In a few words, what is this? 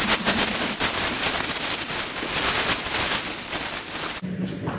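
plastic bag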